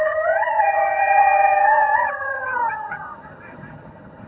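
Two coyotes howling together in long overlapping howls that rise at the start, hold, then slide down and die away about three seconds in.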